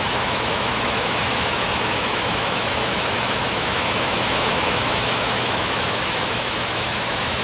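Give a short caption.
Steady heavy rain falling.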